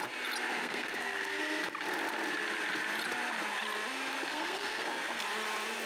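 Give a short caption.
Car engine and road noise heard inside the cabin while driving.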